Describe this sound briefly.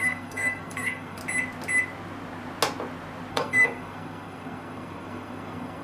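Microwave oven's control panel beeping as its buttons are pressed.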